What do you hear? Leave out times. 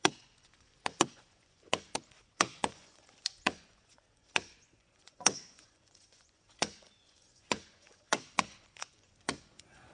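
Adzes chopping into a log to hollow out a dugout canoe.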